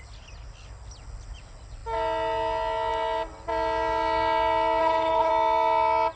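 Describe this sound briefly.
Horn of an approaching ALCo WDM 3A diesel locomotive.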